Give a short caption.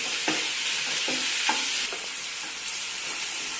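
Chopped onions, tomatoes and green chillies sizzling in oil in a nonstick kadai as ginger paste is stirred in.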